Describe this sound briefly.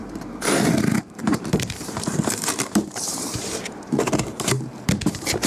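A cardboard shipping case being opened and the hobby card boxes inside handled: irregular scraping, rustling cardboard and knocks as boxes are slid out and set down on a table.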